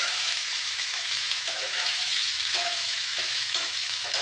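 Steamed semolina balls sizzling in hot oil in a frying pan while being stirred and turned over, the spoon scraping and knocking against the pan every second or so, with one sharper knock near the end.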